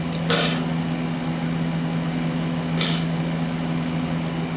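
Steady low machine hum in the room, with short breathy exhalations about two and a half seconds apart, in time with slow side bends.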